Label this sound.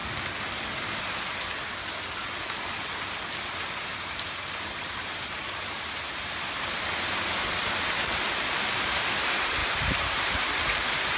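rain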